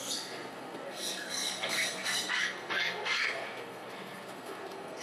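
Parrots squawking: a harsh call just after the start, a quick run of loud squawks between about a half and three seconds in, and another call near the end, over steady background noise.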